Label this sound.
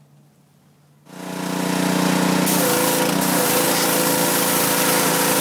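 pressure washer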